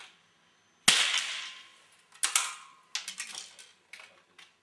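A single .22 rimfire running target rifle shot about a second in, its report ringing on for nearly a second. It is followed by a run of short metallic clicks as the rifle's bolt is worked to reload.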